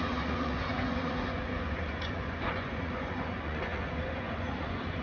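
CASE CX210B hydraulic excavator's diesel engine running steadily under load while the bucket digs soil, with a few sharp knocks about two seconds in and near the end.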